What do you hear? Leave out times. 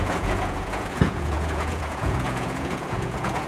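Birds cooing low and repeatedly over a steady background hiss.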